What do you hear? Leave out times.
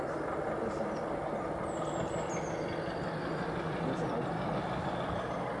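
Steady engine rumble of a BR Class 33 diesel locomotive, heard before it comes into view.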